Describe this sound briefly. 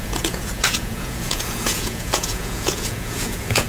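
Scattered light clicks and taps, about a dozen at irregular intervals.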